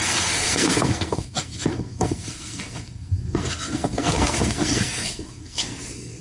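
Light handling noises: rustling with a few short clicks and knocks as a power cord and plug are handled at a wall outlet.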